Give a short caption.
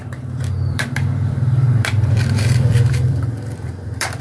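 Plastic toy fruits being cut with a plastic toy knife on a plastic cutting board: sharp clicks and taps of hard plastic, with short rasping rips as the Velcro-joined halves are pulled apart.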